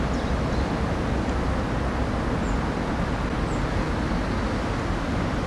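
Steady low outdoor background rumble, with two faint, short, high bird chirps about two and a half and three and a half seconds in.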